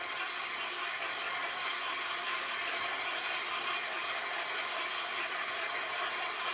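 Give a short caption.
Electric stand mixer running steadily, its beater working a crumbly streusel dough in the steel bowl.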